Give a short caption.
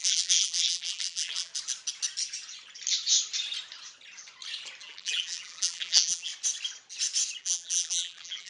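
Budgerigars chattering and warbling continuously in a dense stream of chirps and squawks.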